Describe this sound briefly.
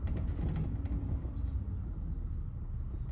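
London double-decker bus heard from inside on the upper deck: steady low engine and road rumble, with scattered knocks and rattles.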